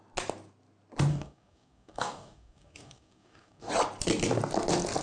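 A few light clicks, then from about three and a half seconds in, plastic shrink wrap being slit and torn off a trading card box, crackling and crinkling.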